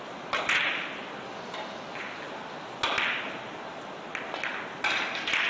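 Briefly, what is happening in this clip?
Carom billiard balls and cue clicking during a three-cushion shot.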